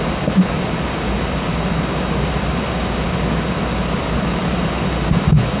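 A lull in talk: steady low room noise with a hum, and a faint thump or two near the end just before a voice starts.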